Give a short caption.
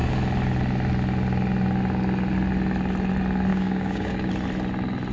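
Small motorboat engine running steadily on a river, a constant low hum.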